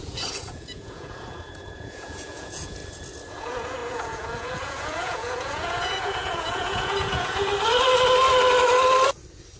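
Electric motor and gear drivetrain of an RC scale crawler truck whining as it climbs rock, the pitch wavering and rising with the throttle. It grows louder near the end and then cuts off suddenly.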